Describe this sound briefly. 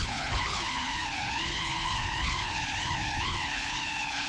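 Geprc Cinelog35 cinewhoop's brushless motors and ducted propellers whining in flight, the pitch wavering up and down with the throttle.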